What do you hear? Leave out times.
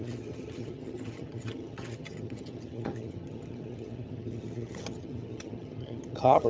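Pokémon trading cards being handled and flipped through by hand: faint light clicks and slides of card stock over a steady low hum.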